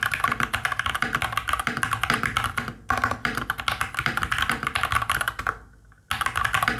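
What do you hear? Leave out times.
Fast continuous typing on an FL-Esports MK870 mechanical keyboard with a steel plate, Gateron Milky Brown tactile switches and Sky Dolch PBT keycaps: a dense stream of key clacks, broken by a few brief pauses.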